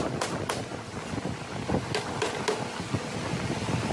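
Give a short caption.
Sheet metal being hammer-formed by hand over an MDF hammer form, its edge struck again and again with a wooden mallet, soft hammers and a caulking tool to roll it over the form's radius.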